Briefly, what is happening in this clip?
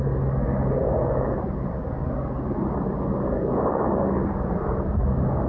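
Distant airliner climbing out after takeoff: a steady low rumble with a faint held hum.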